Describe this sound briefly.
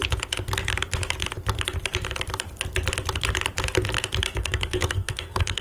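Quantrik Kyuu mechanical keyboard with a brass plate and lubed, filmed Key Dot Co Tangerine linear switches being typed on steadily: a continuous run of high-pitched keystrokes.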